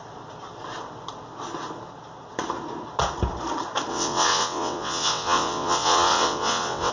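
Magic: The Gathering cards being flicked through by hand among foil booster-pack wrappers: soft rustling at first, then a busy run of crisp card snaps and crinkling from about two and a half seconds in, with one sharp snap at the start of it.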